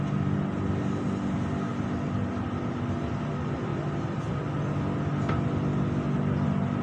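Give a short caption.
Interior running noise of a BTS Skytrain electric train on the move: a steady rumble with a low motor hum that shifts in pitch a couple of times.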